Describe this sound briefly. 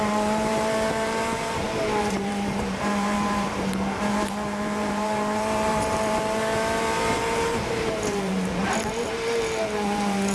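Race Mazda MX-5's four-cylinder engine heard from inside the cabin, pulling hard on track. Its pitch climbs steadily and drops back sharply several times at gear changes.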